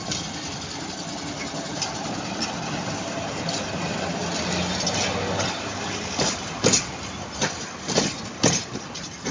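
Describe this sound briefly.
A 71-608K tram running past on its rails, the rolling rumble swelling as it comes near.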